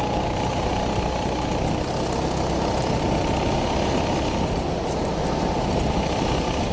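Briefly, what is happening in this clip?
Racing kart engine heard from on board the kart as it drives out onto the track.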